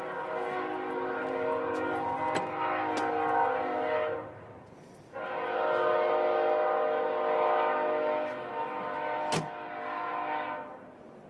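A loud horn of several steady tones at once, sounding two long blasts of about five seconds each with a short break between; a sharp click comes about nine and a half seconds in.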